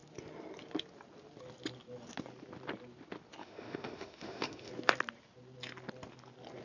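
Close-miked eating sounds: chewing with wet mouth clicks and smacks as soft rfissa (shredded flatbread and chicken in sauce) is eaten by hand, with fingers squishing in the food. The sharpest click comes about four and a half seconds in.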